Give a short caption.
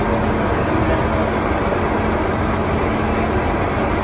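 Steady, unbroken rumble of tin ore processing plant machinery running, the wet drum magnetic separator among it.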